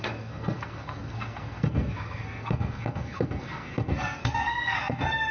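Heavy curved butcher's cleaver chopping goat meat on a wooden log chopping block: about nine sharp chops at an uneven pace. Near the end a drawn-out call sounds over them and falls in pitch as it ends.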